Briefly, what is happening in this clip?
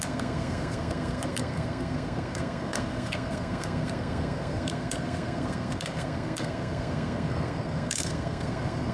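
Scattered small clicks and taps as an MSI GE76 Raider laptop's internal parts (screws, small circuit boards, plastic and metal pieces) are handled and set down during disassembly, over a steady low hum.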